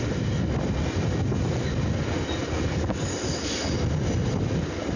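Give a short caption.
Coal wagons of a KiwiRail freight train rolling past at close range: a steady heavy rumble of steel wheels on rail, broken several times by bursts of high-pitched wheel squeal.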